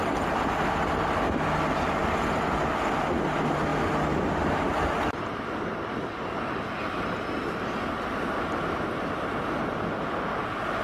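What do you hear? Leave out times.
Diesel trains idling at station platforms, a steady engine drone with a low hum, and wind on the microphone.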